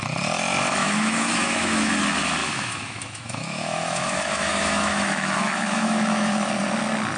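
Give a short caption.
Ultralight aircraft's Yamaha Phazer snowmobile engine turning the propeller through a reduction gearbox, opened up from idle to taxi on grass.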